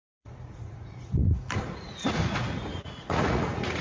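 A heavy thud about a second in, then a single sharp crack, followed by a faint falling whistle and a steady noisy rush toward the end.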